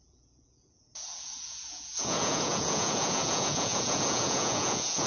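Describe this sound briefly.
Compressed-air blow gun blowing the fuel-pipe milling tool clean.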